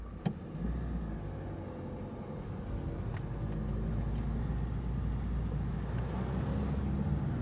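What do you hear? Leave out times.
Car engine and tyre noise heard from inside the cabin as the car pulls away and gathers speed.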